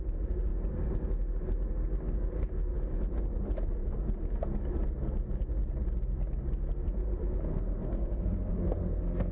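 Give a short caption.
Off-road vehicle's engine running steadily as it crawls across rough grassy ground, heard from a camera on the bonnet, with occasional small knocks and rattles.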